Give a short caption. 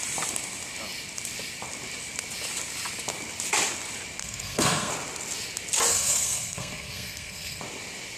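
Dry bamboo and brush burning in a campfire, crackling with irregular sharp pops as heated bamboo segments burst.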